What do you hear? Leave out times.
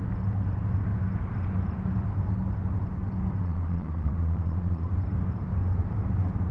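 Steady low drone of tugboat diesel engines working across the water as they tow a cargo ship, with a faint rapid high-pitched chirring above it.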